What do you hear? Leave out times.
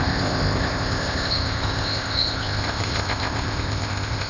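Allis-Chalmers crawler tractor's engine running steadily under load as it pulls a multi-bottom moldboard plow through the soil, a constant low drone.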